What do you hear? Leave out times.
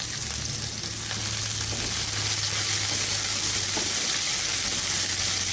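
Sliced red onions sizzling in hot butter with fenugreek seeds in a kadai, stirred with a spoon.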